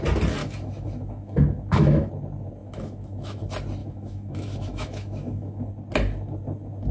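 Kitchen knife slicing a leek into thin rings on a wooden cutting board: irregular taps of the blade on the board, several a second, with louder knocks about two seconds in and again shortly before the end.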